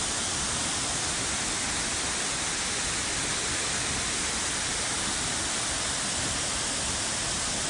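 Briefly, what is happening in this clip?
Waterfall thundering close by: a steady, loud rush of falling and splashing water.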